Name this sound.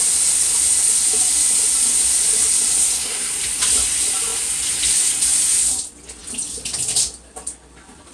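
water tap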